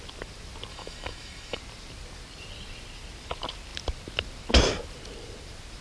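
A few light clicks and taps, then one sharp, loud knock about four and a half seconds in.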